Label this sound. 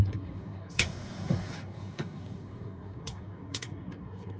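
handling noise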